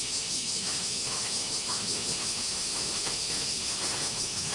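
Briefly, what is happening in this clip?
A chorus of cicadas.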